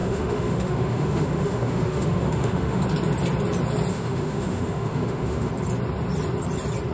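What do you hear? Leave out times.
Motorized brewery grain mill running steadily as it crushes malt for a Kolsch, a constant machine hum over the rushing rattle of grain.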